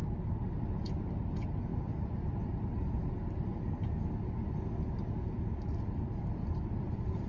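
Steady low rumble of a vehicle heard from inside its cabin, with the engine running.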